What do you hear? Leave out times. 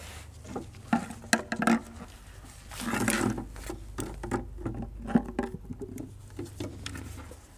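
Jumper-cable clamps and leads being handled and clipped on, making scattered clicks, rattles and knocks of metal clamps and cable.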